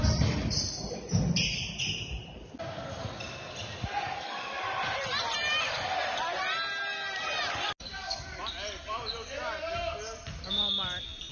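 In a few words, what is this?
basketball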